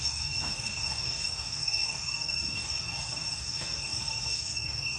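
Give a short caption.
Steady, high-pitched insect drone of cicadas or crickets over a low outdoor rumble, with a few short high chirping calls in the later part.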